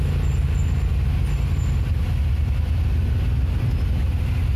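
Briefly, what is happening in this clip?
Vehicle engine heard from inside the cab, running with a steady low drone at crawling speed.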